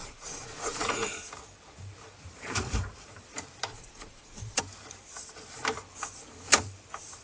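Sewer inspection camera being pushed down a drain line: its push cable and head scraping and knocking, giving scattered irregular clicks and knocks over a low steady hum.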